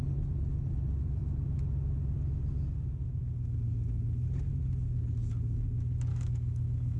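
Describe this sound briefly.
Swapped 5.3-litre LS V8 in a 1990s Chevrolet OBS pickup, with no catalytic converters and a temporary Y-pipe and muffler, heard from inside the cab while driving: a steady low engine drone.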